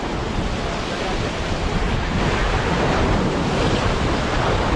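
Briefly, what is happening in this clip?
Ocean surf breaking and washing over a rock ledge, swelling several times, with wind rumbling on the microphone.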